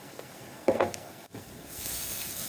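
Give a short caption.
Hands squeezing, kneading and stretching thick slime, giving irregular sticky crackles and tearing sounds.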